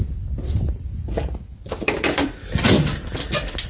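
Low rumble of wind and handling on a handheld phone's microphone, then a few scattered knocks and rustles in the second half.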